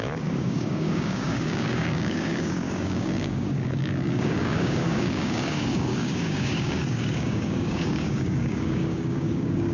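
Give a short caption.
Supermoto motorcycle engines racing, revving up again and again through the gears and dropping back between shifts as the bikes pass.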